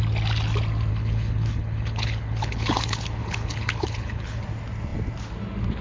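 A steady low hum, with scattered short splashes and clicks as a hooked spotted seatrout thrashes at the water's surface while being reeled in.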